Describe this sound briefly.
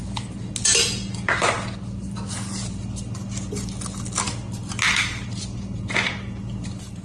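Air filter cover being unclipped and lifted off a 10 HP Briggs & Stratton engine: scattered plastic clicks and knocks.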